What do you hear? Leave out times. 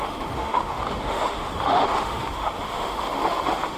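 Mountain bike ridden over dry, rough dirt singletrack: steady tyre noise on the dirt and the bike rattling over bumps.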